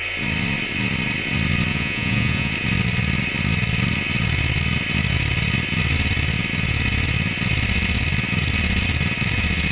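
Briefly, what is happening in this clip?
Fujitsu M2903SGM 2.1 GB seven-platter SCSI hard drive running hdmotion seek patterns. Its steady high spindle whine sits under rhythmic head-seek buzzing that rises and falls in pitch as the heads sweep back and forth.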